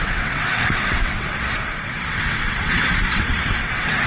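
Wind rushing and buffeting over an action camera's microphone during a fast ski run, mixed with the steady hiss of skis sliding over packed snow. Two sharp knocks come about a second in.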